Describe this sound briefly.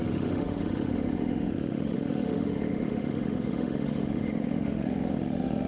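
Motorcycle engine running at a steady, easy riding speed, heard from the rider's own bike, with other motorcycles riding close alongside.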